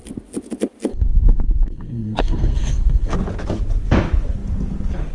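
Kitchen handling sounds: a fridge door and cupboard doors opened and shut, with a run of sharp clicks and knocks as things are put away.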